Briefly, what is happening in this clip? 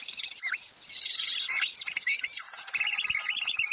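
Voice audio played back at extreme speed, turned into a dense, shrill run of chirps and squeals with no low end.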